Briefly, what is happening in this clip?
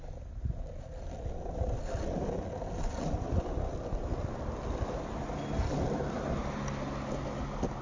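Skateboard wheels rolling over coarse asphalt: a steady low rumble with no break.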